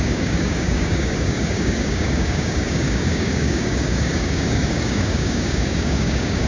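Wind blowing across the microphone: a steady rushing noise, heaviest in the low end, with no breaks.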